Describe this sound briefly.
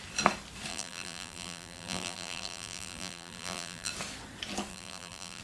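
A spoon stirring a granola mixture of rolled oats and chocolate chips in a glass mixing bowl: a dry rustling scrape with the spoon clicking against the glass now and then.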